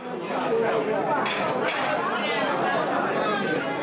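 Crowd chatter: many people talking at once in a large room, with no single voice standing out. It fades in quickly at the start.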